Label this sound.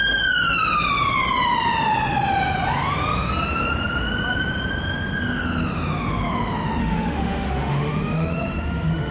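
siren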